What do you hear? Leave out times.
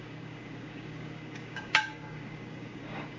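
Kitchen cooking sounds: pans, a lid and utensils clinking and knocking against a steady hum.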